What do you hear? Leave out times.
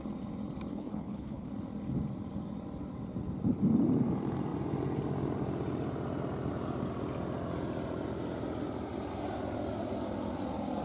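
Light-aircraft piston engine and propeller running at taxi power, slowly fading as the FK9 ultralight moves away.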